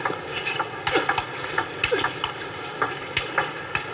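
Scattered light clicks of table tennis balls striking tables and bats, irregular, with a couple of short squeaks among them.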